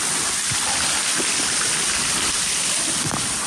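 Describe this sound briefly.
Small woodland creek running over rocks: a steady rushing hiss of water.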